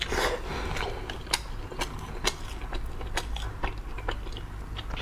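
Close-miked biting and chewing of a crusty, flaky fried bread roll: a run of irregular crisp crunches, several a second, as the crust breaks between the teeth.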